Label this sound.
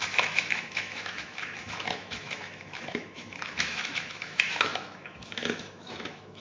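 dog eating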